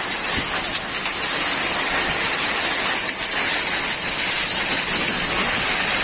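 Torrential cyclone rain driven by storm wind, a dense, steady hiss. It drops out suddenly near the end at a cut.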